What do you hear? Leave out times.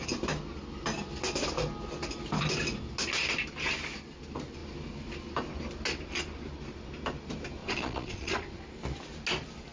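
Dishes and cutlery clinking and tapping at irregular intervals.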